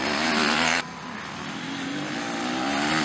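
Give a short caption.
Motocross bike engines revving and shifting pitch as riders pass on the dirt track.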